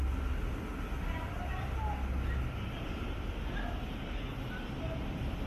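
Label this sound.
freight train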